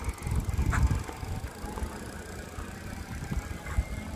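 Uneven low rumbling of wind and handling noise on a moving microphone, with a faint steady whine in the background and a short sharp tick about a second in.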